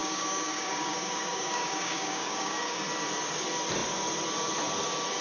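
Dyson cordless stick vacuum running steadily with an electric mop head attached, mopping and vacuuming a ceramic tile floor: a constant motor whine over airflow noise. A brief low knock comes about three and a half seconds in.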